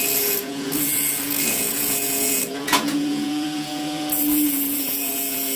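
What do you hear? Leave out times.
Scattered clicks and taps.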